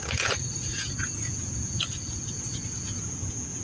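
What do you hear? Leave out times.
A steady, high-pitched drone of insects.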